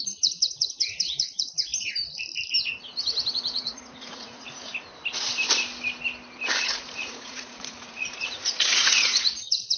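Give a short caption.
Songbirds singing, a steady run of quick chirps and rapid trills.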